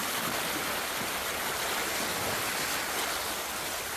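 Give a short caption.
Shallow seawater washing over a low, seaweed-covered rock shelf.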